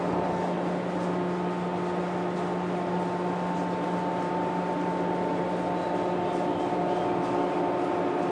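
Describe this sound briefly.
Inside a 415-series AC/DC electric train standing at a station: a steady hum of its onboard equipment with several even tones over a soft hiss.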